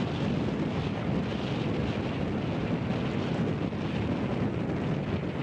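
Strong wind buffeting the camera microphone: a loud, steady, low rushing noise.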